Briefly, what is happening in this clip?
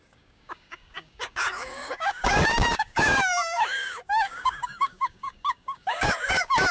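Parrot screeching and chattering.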